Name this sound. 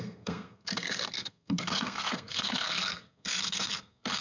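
frost scraping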